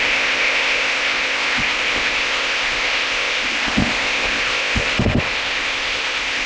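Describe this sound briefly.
Steady hiss from a phone microphone's background noise.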